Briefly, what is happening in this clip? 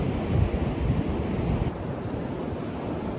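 Ocean surf washing against a rocky lava shore, with wind rumbling on the microphone.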